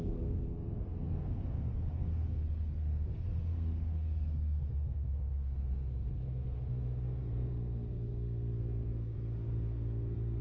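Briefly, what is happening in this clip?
Motorcycle engine running under way.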